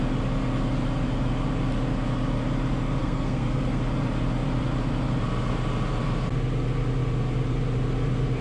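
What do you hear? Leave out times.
Tractor engine running steadily under load, heard from inside the cab.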